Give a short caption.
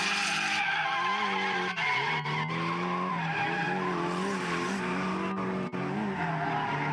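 Drift cars sliding sideways, their engines revving hard with the pitch rising and falling, and their rear tyres squealing and skidding.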